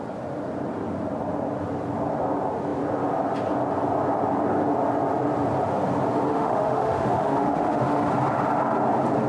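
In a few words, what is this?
ambient drone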